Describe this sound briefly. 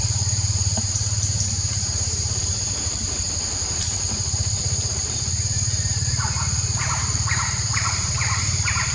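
Insects droning steadily at two high pitches, over a low steady rumble.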